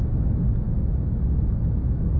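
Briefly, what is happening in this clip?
Cabin noise of a Tohoku Shinkansen train running on the line: a steady low rumble with a faint high tone over it.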